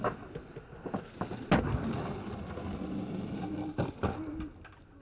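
Skateboard wheels rolling on concrete, with several sharp clacks of the board; the loudest comes a little under two seconds in, and two more follow around four seconds in.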